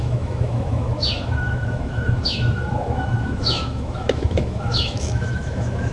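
A bird repeating a single short, falling chirp about once every second and a quarter, over a steady low hum, with a couple of faint clicks about four seconds in.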